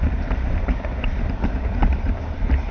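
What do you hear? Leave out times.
G scale model train running along its track, heard from a wagon in the train: a steady low rumble with many irregular clicks from the wheels over the rail.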